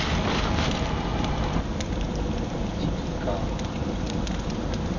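Pine firewood burning in a hand-built earthen kiln, crackling with scattered sharp pops over a steady hiss.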